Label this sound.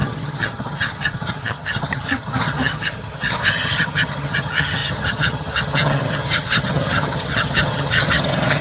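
duck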